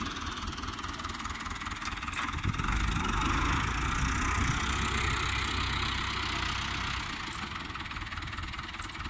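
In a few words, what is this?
tractor engine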